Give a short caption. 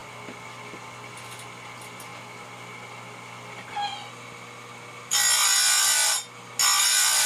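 Electric chainsaw-chain grinder with its motor running steadily.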